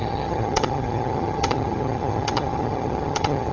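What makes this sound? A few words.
speaker button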